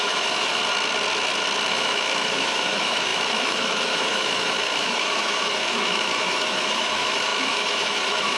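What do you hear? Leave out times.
A milling machine's cutter face-milling a copper bar: a steady cutting and grinding noise with a constant high tone.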